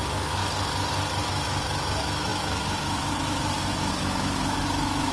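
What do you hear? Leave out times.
200-litre, 4 hp silent oil-free air compressor running, its electric pump motors giving a low, steady hum.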